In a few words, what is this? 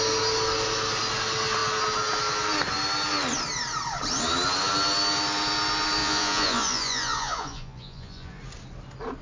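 pressure washer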